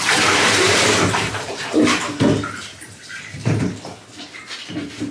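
Water splashing in a bathtub while a small dog is shampooed, with one loud rush of splashing water lasting about a second and a half near the start, then quieter, scattered rubbing and splashing as wet fur is lathered by hand.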